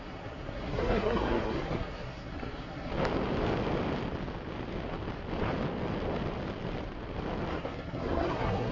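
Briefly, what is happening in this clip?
Wind rushing and buffeting over the onboard camera microphone of a flying radio-controlled model plane, swelling and easing in gusts, with a few sharp clicks.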